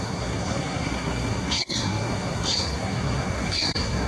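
A small bird calling: three short, high chirps, each falling in pitch, about a second apart.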